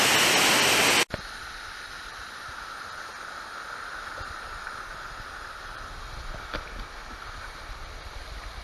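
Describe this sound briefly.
Waterfall rushing, a loud steady noise of falling water.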